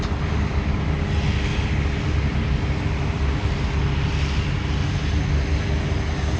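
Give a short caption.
Heavy earthmoving machine's diesel engine running steadily under work, with a few sharp knocks spread through.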